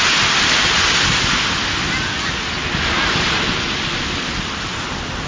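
Small sea waves breaking and washing up a beach: a hiss of surf that swells at the start and ebbs away about halfway through. A low wind rumble on the phone's microphone runs underneath.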